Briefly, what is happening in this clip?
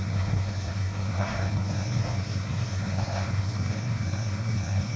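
Borewell drilling rig's engine running steadily under load, its note rising and falling slightly from time to time, with scattered metallic clanks over a steady hiss.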